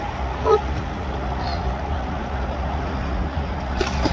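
Waterfowl at the river's edge: one short call about half a second in, over steady low background noise.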